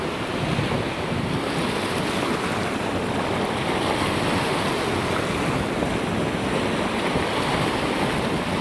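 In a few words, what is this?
sea waves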